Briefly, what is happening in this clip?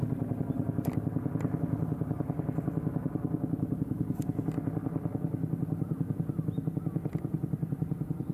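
Helicopter rotor beating with a fast, even pulse.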